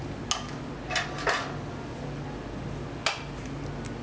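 Metal utensils clinking against dishes: four sharp clinks, two close together in the middle and one near the end, over a steady low hum.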